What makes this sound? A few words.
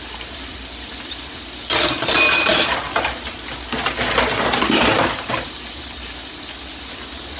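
dishes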